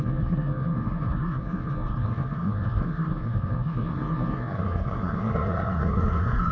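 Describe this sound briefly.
Motorcycle engine running under way.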